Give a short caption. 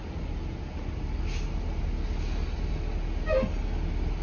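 Cabin noise inside a Mercedes-Benz 1626 NG coach at highway speed.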